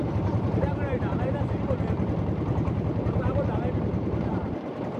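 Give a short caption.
Boat engine running with a fast, steady pulsing, heard from on board as the boat moves along the river.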